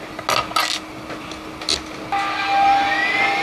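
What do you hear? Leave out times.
Small metal and plastic parts being handled: a few sharp clicks and knocks as a threaded rod, washer and ball bearing are fitted against 3D-printed plastic brackets.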